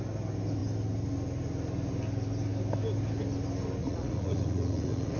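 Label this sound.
cricket bat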